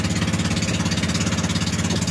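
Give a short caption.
Pumpboat (motorized outrigger boat) engine running steadily underway, with a fast, even pulse.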